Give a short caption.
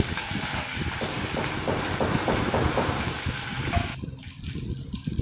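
Dried anchovies sizzling as they fry in hot sesame oil in a clay pot, with a spatula scraping and knocking in the pot as they are stirred.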